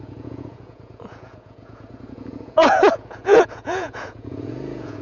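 Suzuki SV650S V-twin engine idling steadily. About three seconds in come a few short, loud cries that bend in pitch.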